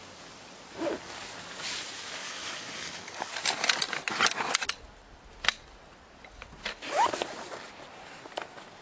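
Tent zipper being pulled in short runs with nylon fabric rustling, a couple of sharp clicks between them.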